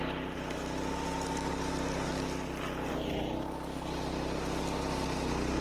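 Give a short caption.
Small petrol engine of a wing mower (levee mower) running steadily while mowing grass.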